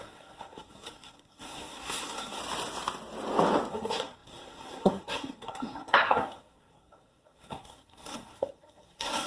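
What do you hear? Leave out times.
Clear plastic stretch wrap crackling and crinkling as it is pulled off a hand-held roll and wound around a large wooden birdhouse, in irregular bursts with short pauses between pulls.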